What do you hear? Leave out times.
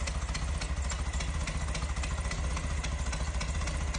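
1973 VW Super Beetle's air-cooled flat-four engine idling steadily with its belt-driven air-conditioning compressor running.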